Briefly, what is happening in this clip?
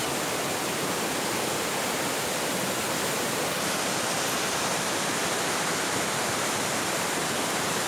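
Floodwater of a swollen, muddy river rushing past in a steady, unbroken wash of noise.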